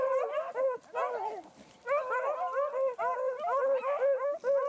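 Beagles baying on the track of a freshly jumped swamp rabbit: a string of short, arched bays, a brief lull about one and a half seconds in, then bays coming thick and fast, with one longer drawn-out bay near the end. The cry is the hounds giving mouth as they run the rabbit's scent.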